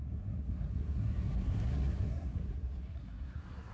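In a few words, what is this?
sound effect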